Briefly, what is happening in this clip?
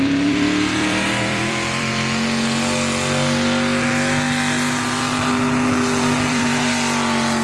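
Hot rod pulling tractor's V-8 engine running at high revs under load, pulling the weight-transfer sled down the track.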